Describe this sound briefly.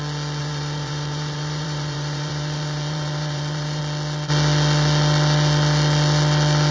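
Small watchmaker's lathe motor running with a steady hum while a screw head spinning in its collet is filed down by hand.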